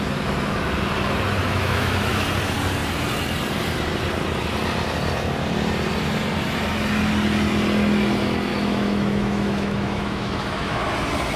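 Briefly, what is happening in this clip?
Boeing 777-300's Rolls-Royce Trent 800 jet engines as the airliner lands.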